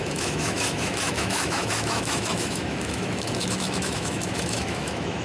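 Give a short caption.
A kitchen knife sawing through the crisp fried crust of a veg bread roll.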